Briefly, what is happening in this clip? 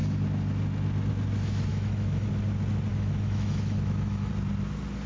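Freshly built Honda K24/K20Z3 hybrid four-cylinder (K24A4 block, K20Z3 head) in a 2009 Civic Si, breathing through a Skunk2 header and 3-inch exhaust, on its first start-up.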